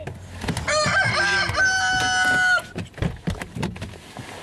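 A rooster crowing once, a cock-a-doodle-doo about two seconds long whose last note is held and then cut off sharply. It is followed by a few short knocks over a low hum.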